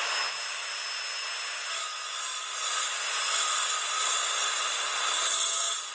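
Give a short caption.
Evolution RAGE4 chop saw cutting through a 30 mm square bar of mild steel.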